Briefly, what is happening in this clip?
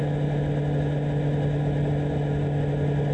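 2018 Kawasaki Z1000SX's inline-four engine running steadily under way, heard from on the bike.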